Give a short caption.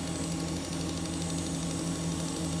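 Industrial sewing machine running steadily as it stitches the side hem of a lined curtain.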